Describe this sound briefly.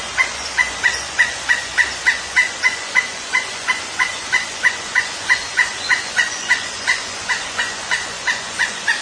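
Pileated woodpecker calling.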